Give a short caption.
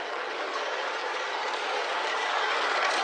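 Ride-on miniature railway train.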